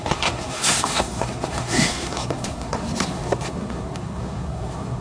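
Light handling of a cardboard software box and folder: scattered soft taps, rustles and slides of card, with brief swishes about one and two seconds in.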